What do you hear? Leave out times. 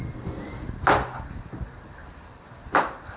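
Kitchen knife knocking down onto a cutting board while cutting limes in half.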